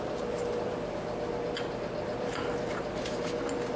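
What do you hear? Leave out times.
Small clicks, taps and scrapes of metal drill press parts and hand tools being handled and fitted, over a steady hum.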